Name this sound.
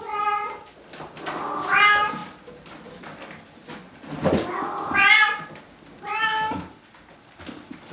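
kitten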